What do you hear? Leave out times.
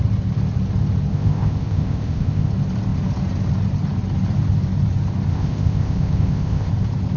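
Boat engine running steadily under way: a loud, even low drone with a rush of noise above it.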